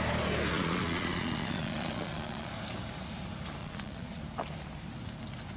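A motor vehicle passing by, its engine note falling in pitch as it goes away and its hum fading over the next few seconds. A single short click about four and a half seconds in.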